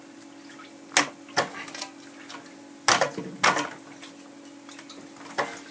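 About five sharp plastic clacks at irregular intervals, the loudest as a close pair near the middle: a plastic housing wrench knocking and slipping against a reverse osmosis filter housing that is screwed on very tight. A faint steady hum runs underneath.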